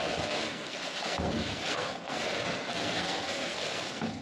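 Tissue paper rustling and crinkling as a sneaker is lifted out of its cardboard shoebox, with one sharp knock a little under one and a half seconds in.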